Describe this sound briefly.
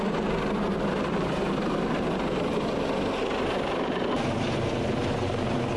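U.S. Coast Guard MH-65 Dolphin helicopter hovering overhead during a rescue-basket hoist, its rotor and turbines running loud and steady.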